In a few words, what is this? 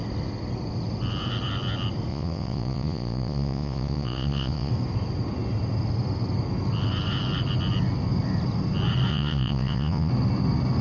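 frog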